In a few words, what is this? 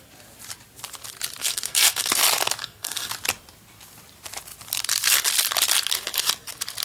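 plastic wrapper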